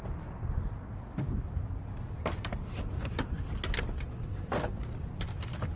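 Short sharp clicks and scuffs of hands and shoes on slate roof tiles and stone as a climber moves up a steep roof. They come several in the second half, over a steady low rumble.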